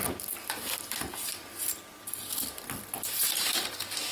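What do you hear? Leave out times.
Large kitchen knife cutting down through a baked streusel cake, its crisp crumb topping and crust crunching under the blade.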